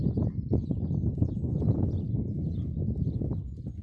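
A horse's hooves thudding dully on a soft sand arena surface as it approaches at close range, the sound falling away near the end as it passes. Birds chirp faintly in the background.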